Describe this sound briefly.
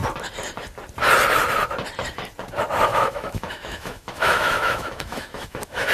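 A woman breathing hard from exertion while running in place.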